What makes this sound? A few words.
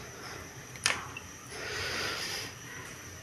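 clicks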